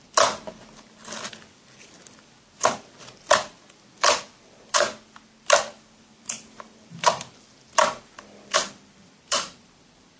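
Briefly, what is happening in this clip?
Foamy glass-cleaner slime being pressed by hand.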